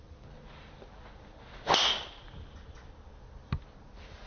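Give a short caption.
Golf balls struck off driving-range mats: sharp cracks of clubface on ball, each with a short swish of the club through the air.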